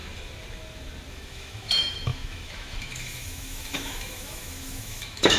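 Metal spray paint cans clinking against one another as cans are picked out of a crowded row, a handful of short, sharp clinks with the loudest near the end.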